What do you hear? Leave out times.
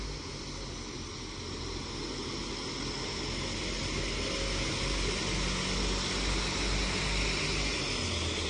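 Alstom Coradia LINT 54 diesel multiple unit running past close by, its diesel engines growling low under the hiss of wheels on rails.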